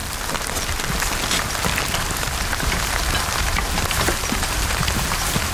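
Steady rain falling, a constant hiss with many small drop ticks, over a steady low rumble.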